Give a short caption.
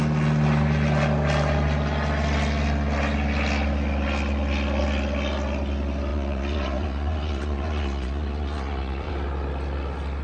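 Light propeller airplane flying overhead, its engine a steady drone that slowly fades.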